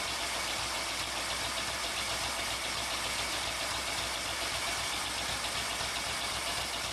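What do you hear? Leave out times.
1979 Ford F-250's 351M V8 with a two-barrel Motorcraft 2150 carburetor idling steadily while it is being tuned. The engine is still running rich on the driver's side.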